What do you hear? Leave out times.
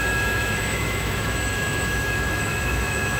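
Aérospatiale Gazelle turboshaft helicopter in steady cruise flight, heard from inside the cabin: a constant low rotor and engine rumble under several unchanging high whining tones.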